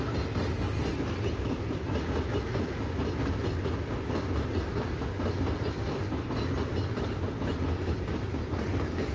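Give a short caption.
Long loaded freight train of hopper wagons rolling steadily past, wheels clattering over the rail joints.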